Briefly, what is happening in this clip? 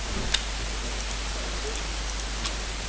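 About five faint, irregularly spaced computer mouse clicks over a steady low hum and hiss.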